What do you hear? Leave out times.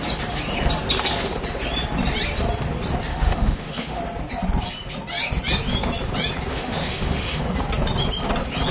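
Agate red mosaic canaries in a cage giving many short chirps and twitters, mixed with wing flutters as they move about.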